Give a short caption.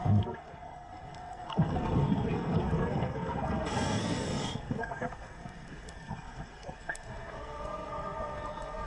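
Scuba regulator breathing underwater.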